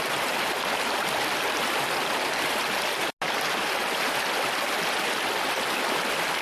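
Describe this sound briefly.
Shallow, fast-flowing river rushing over and between rocks.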